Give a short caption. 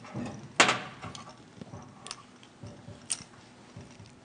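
Irregular clinks, clicks and scrapes of small metal parts being handled and fiddled with on a steel workbench.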